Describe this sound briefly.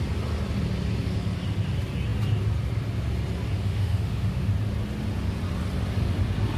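Steady low rumble of road traffic.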